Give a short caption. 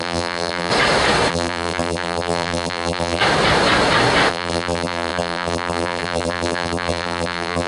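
Union Pacific 844, an Alco-built 4-8-4 steam locomotive, approaching under steam.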